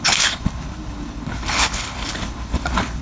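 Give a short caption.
1990 Fleer basketball wax packs being handled and torn open, with the cards shuffled through. Scattered, irregular crinkling and tearing of the wrapper paper.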